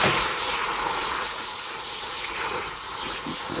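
Butter-and-flour roux sizzling with a steady high hiss in a hot pan as white wine is poured in to deglaze it.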